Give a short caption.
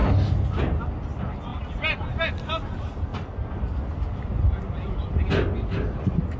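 Scattered shouts and calls from players and people on the sideline of a football pitch, over a steady low rumble of wind on the microphone.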